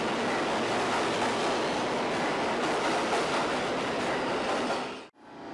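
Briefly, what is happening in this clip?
New York City subway R160 train running along the station track at speed: loud, steady rail noise of wheels on track with a faint steady whine.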